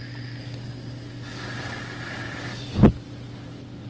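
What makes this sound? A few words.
e-cig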